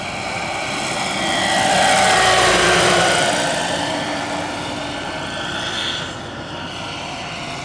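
Large electric RC scale model of a Bell AH-1Z Viper helicopter, with a four-blade 2.1 m main rotor driven by an Align 850MX motor, flying a low pass. The rotor and motor sound swells to its loudest about two and a half seconds in, then drops in pitch and fades as the helicopter moves away.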